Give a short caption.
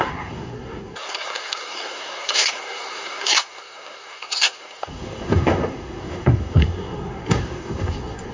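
Sounds of assembling a plywood cabinet: a cordless drill driving screws into the panels.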